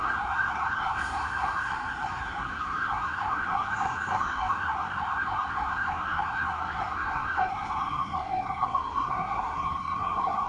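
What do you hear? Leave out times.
Ambulance siren switching modes.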